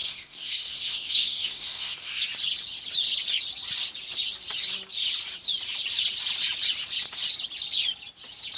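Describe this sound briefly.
Dense chorus of many small birds chirping continuously.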